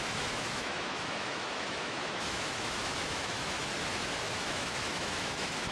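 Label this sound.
static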